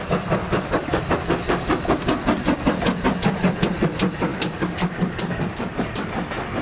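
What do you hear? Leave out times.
Steam locomotive passing at speed with a goods train.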